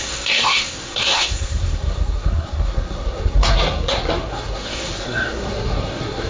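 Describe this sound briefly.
Metal wok spatula scraping and clinking against the wok and plate as stir-fried bean sprouts with egg are shovelled out, with some sizzling, over the steady low roar of a gas wok burner.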